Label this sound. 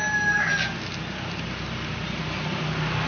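rooster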